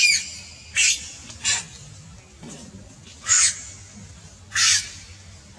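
Baby macaque screaming: about six short, shrill cries a second or so apart.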